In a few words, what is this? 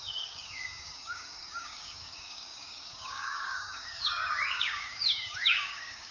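bird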